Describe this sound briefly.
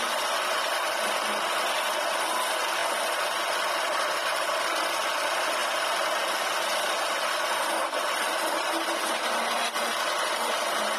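Wood lathe running while a hand-held turning chisel cuts into a spinning wooden spindle: a steady hiss of wood being shaved away, with no breaks.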